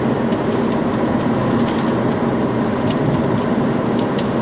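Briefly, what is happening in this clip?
Car interior noise while driving: a steady low hum of engine and road noise heard from inside the cabin, with a few faint ticks.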